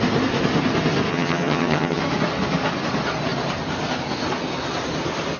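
Real steam locomotive running past with its passenger train: a steady, dense noise of engine and rolling wheels that cuts off suddenly near the end.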